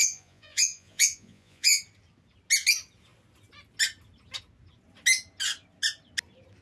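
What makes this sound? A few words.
finch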